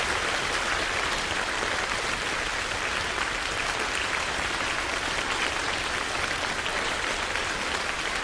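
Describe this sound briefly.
Theatre audience applauding steadily, a dense patter of clapping that slowly grows a little quieter.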